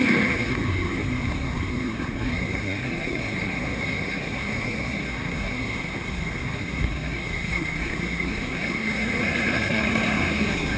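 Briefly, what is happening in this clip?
KTM 950 Super Enduro's V-twin engine running steadily under way on a dirt road.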